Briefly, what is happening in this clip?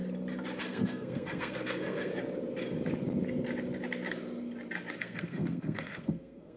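Hand file rasping back and forth on the top edge of a metal Swingline hole punch, smoothing off the sharp edge left by grinding.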